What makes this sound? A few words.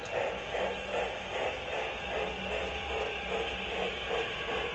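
model train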